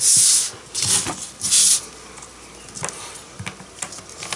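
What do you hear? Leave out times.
Cables and their plugs being handled and connected: plastic rustling, scattered clicks and a few light knocks.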